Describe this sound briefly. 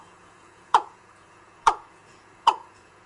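Recorded 'gà' (fowl) lure call played through a bird-trapping amplifier's speaker.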